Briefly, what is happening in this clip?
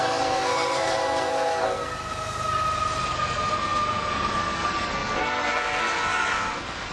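Freight train passing close by.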